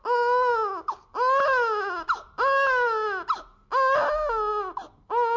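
Newborn baby crying: five short wails in a row, each rising then falling in pitch, about one a second, with brief breaths between.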